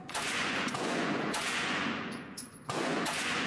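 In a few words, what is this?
gunshot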